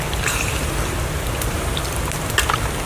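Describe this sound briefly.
A wooden ladle stirring eggs and shells in a steel wok of simmering liquid: scattered, irregular clicks and knocks over a low steady hiss.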